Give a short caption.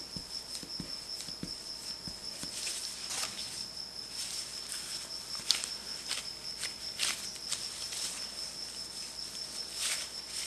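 Wooden rolling pin rolling tart dough on a silicone baking mat: irregular soft taps, clicks and short brushing swishes as the pin is pressed and pushed back and forth. A steady high-pitched tone runs underneath.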